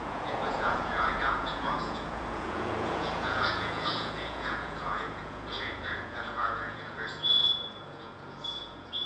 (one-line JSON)
{"title": "berlin: bürknerstraße - bring it back to the people: nearby aporee project room", "date": "2012-09-05 22:15:00", "description": "transistor radio on the pavement during udo noll's pirate radio transmission of the aporee john cage birthday event on fm 98,8 and the performance of 4'33 at aporee project room (here you hear excerpts of the film \"4 american composers. vol. 1: john cage\" directed by peter greenaway in 1983)\nbring it back to the people: september 5, 2012", "latitude": "52.49", "longitude": "13.42", "altitude": "45", "timezone": "Europe/Berlin"}